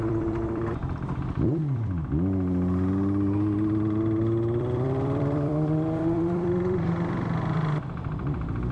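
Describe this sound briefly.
Sport motorcycle engine under way.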